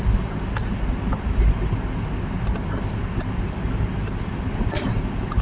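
Sparse clicks of a computer mouse, a handful of faint ones and one sharper, louder click about four and a half seconds in, over a faint low room hum.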